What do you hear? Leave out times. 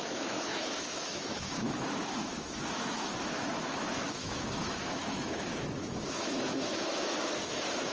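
Wind rushing over the camera's microphone together with skis scraping on firm groomed snow during a steady downhill run, dipping briefly a few times.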